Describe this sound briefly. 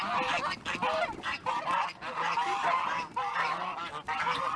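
A flock of domestic geese honking, many calls overlapping without a break.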